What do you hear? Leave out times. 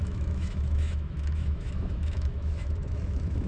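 Steady low wind rumble on a handlebar-mounted camera's microphone as a bicycle rolls along a paved path.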